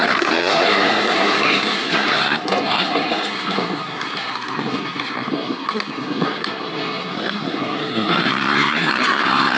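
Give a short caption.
Motocross bikes' engines revving up and dropping again and again as riders accelerate and shift. The sound swells as bikes pass close by and fades as they move off round the track.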